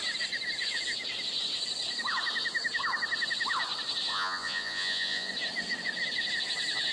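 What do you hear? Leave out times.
Nature ambience: a steady high insect chorus with repeated fast trilling calls, short clear bird whistles and a few quick chirps.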